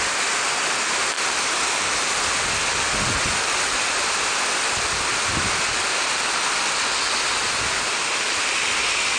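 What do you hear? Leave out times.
Heavy rain pouring down onto a street and pavement, a steady dense hiss.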